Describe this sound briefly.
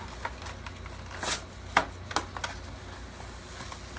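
Cardboard toy packaging being handled and pulled open: rustling with scattered sharp clicks and crackles.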